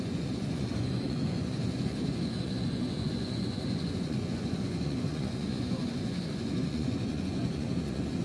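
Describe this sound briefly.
Cabin noise inside an Airbus A330-900neo on final approach: a steady rush of airflow and engine rumble from its Rolls-Royce Trent 7000 engines.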